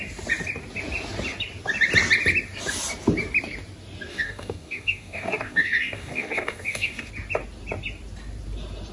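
Ducklings peeping: faint, short high chirps in quick runs, with pauses between the runs.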